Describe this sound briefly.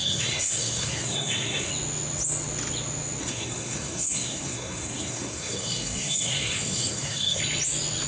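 Tropical forest ambience.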